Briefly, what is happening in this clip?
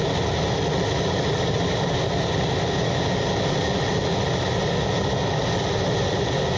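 Waste oil burner running at full fire: its blower fan and forced-air flame make a loud, steady rushing noise with a faint steady whine.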